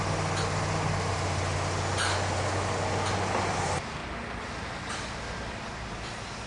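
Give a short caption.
Heavy truck engine running as a tractor unit hauls a large tank on a low trailer.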